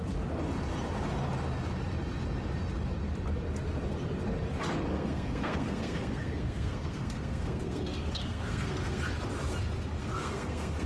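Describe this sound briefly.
Freight train cars rolling past at close range: a steady heavy rumble with scattered clanks and clicks of wheels on the rails.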